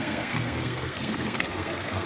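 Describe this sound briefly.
Water running in a small stream or ditch, a steady trickling flow with no break.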